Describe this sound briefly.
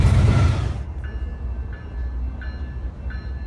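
An approaching train sounds its horn in about four short blasts.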